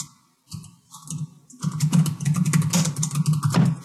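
Typing on a computer keyboard: a few scattered keystrokes, then a quick run of keystrokes starting about halfway through and stopping just before the end.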